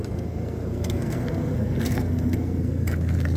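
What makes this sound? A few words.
footsteps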